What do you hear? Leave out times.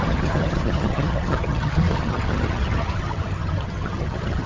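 Steady low rumble of wind and sea surf, with no distinct events.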